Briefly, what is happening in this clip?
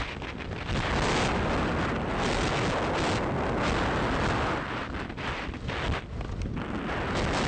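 Rumble and rattle of a dog-pulled dryland racing rig rolling fast over a paved road, with wind buffeting the rig-mounted microphone.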